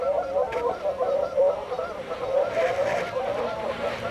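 Flock of Canada geese honking, many calls overlapping without a break.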